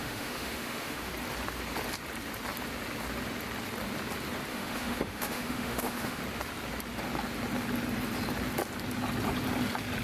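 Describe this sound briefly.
Steady rain falling on a wet road and vegetation, an even hiss.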